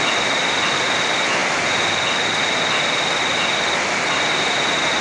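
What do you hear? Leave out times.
Heavy rain and a rushing river: a steady, even rushing noise with no breaks.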